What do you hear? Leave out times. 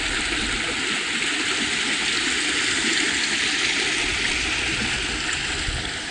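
A shallow stream running and splashing through a stone bridge arch.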